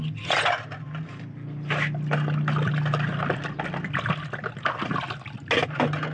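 Dishes being washed by hand in a basin: water sloshing and splashing, with a few sharp knocks of plates and utensils against each other.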